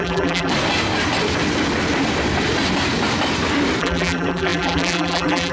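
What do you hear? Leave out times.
Freight cars of a CSX train rolling past over jointed rail, the wheels clicking over the rail joints in a steady clickety-clack.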